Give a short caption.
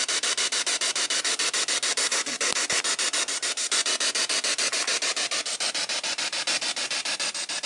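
Spirit box (a radio scanning rapidly through stations) played through a small JBL portable speaker.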